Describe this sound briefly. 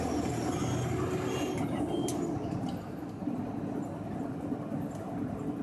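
Mack truck's diesel engine, loud from inside the cab, pulling as the truck accelerates through the gears: its pitch climbs.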